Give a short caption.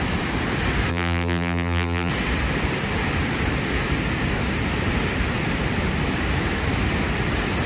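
Muddy floodwater from cyclone rain pouring over a cliff as a waterfall, a loud, steady rush of falling water.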